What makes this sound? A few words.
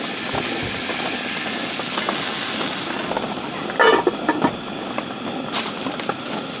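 frying meat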